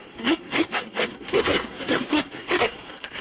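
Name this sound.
truck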